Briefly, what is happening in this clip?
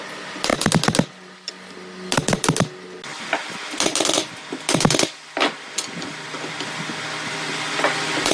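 Pneumatic nail gun driving nails into pine slats: sharp shots, singly and in quick pairs, at irregular intervals.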